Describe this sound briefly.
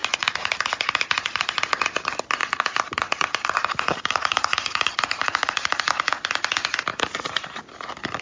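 Fingernails tapping and scratching rapidly on a small cardboard box, a dense run of fast clicks broken by a few short pauses.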